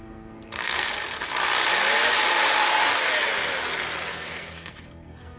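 Cordless drill with a 1/16-inch bit drilling a pilot hole into a wooden storm window frame. The motor spins up about a second in, runs for about three seconds with its whine rising and falling, then winds down.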